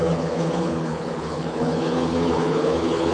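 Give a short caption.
Speedway motorcycles, 500 cc single-cylinder methanol-fuelled engines, racing together round the track in a steady multi-engine drone.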